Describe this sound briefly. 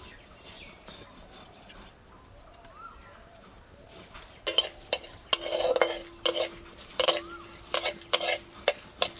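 A spatula stirring and scraping in a metal karai where panch phoron, bay leaves and dried red chillies are frying in mustard oil. A soft sizzle comes first.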